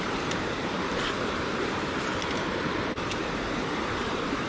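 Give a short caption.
Steady rushing of shallow river rapids, with a few faint light ticks over it.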